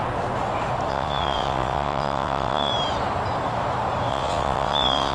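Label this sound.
bird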